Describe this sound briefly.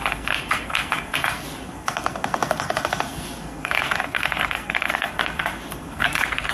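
Typing on an Ajazz AK870 gasket-mounted mechanical keyboard with Hyacinth linear switches and PBT keycaps.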